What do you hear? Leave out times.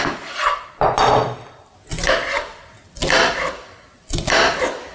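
Chef's knife cutting an onion on a cutting board.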